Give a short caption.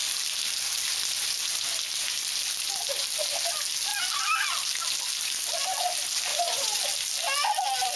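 Heavy rain pouring onto concrete and puddles, a steady hiss.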